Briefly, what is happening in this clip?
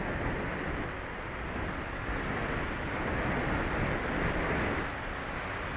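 Wind and airflow buffeting the onboard camera's microphone on an FPV-Raptor 1600 model plane in flight in very gusty wind: a loud, rough rushing that rises and falls.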